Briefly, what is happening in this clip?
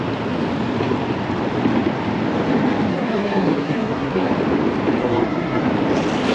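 Steady wind rushing over the microphone, over the wash of water below a pier.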